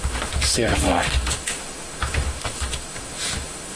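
Typing on a computer keyboard: a run of quick key clicks that thins out over the last couple of seconds.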